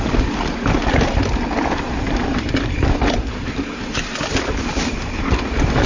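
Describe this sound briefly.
Mountain bike descending a dry, rocky trail, heard through a handlebar-mounted camera: the tyres crunch over dirt and sandstone, and the bike knocks and rattles often.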